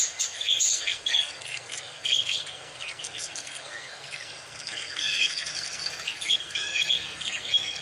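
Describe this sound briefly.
Budgerigars chattering and warbling in a dense, continuous stream of short chirps.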